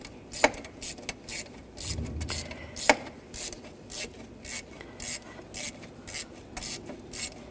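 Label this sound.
ratchet wrench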